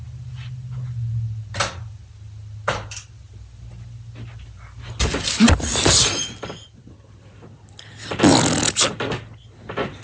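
Handling noise of a phone held against the microphone: scattered knocks and thumps, a sharp loud knock about five and a half seconds in wrapped in rustling, and another burst of rustling about eight seconds in.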